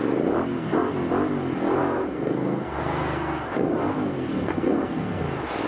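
Royal Enfield Interceptor 650's parallel-twin engine through a Red Rooster aftermarket slip-on exhaust, loud, revved in a series of quick throttle blips so the pitch rises and falls several times while riding.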